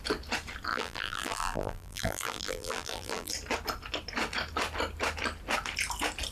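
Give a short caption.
Close-miked wet chewing of kimchi sausage stew, with many quick, irregular mouth smacks and clicks throughout.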